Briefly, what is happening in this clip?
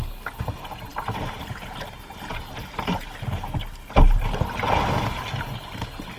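Water slapping and splashing against a sea kayak's hull as it rides through choppy waves, in an irregular run of small knocks and splashes over a low rumble.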